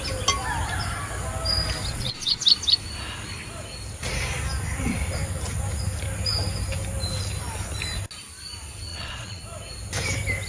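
Outdoor ambience: birds chirping, with a quick run of high notes about two and a half seconds in, over a steady low background rumble that drops away briefly around seven and a half seconds in.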